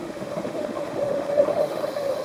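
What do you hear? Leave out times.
Scuba diver's regulator heard underwater.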